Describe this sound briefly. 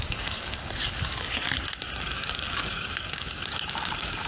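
Charcoal fire with dry-grass kindling crackling.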